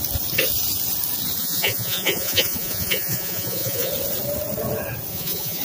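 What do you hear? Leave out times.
Chicken wings sizzling faintly on a hot kettle grill, with scattered light clicks of metal tongs against the grate as wings are turned and lifted off.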